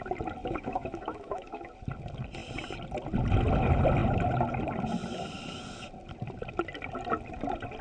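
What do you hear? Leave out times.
Scuba diver breathing through a regulator underwater.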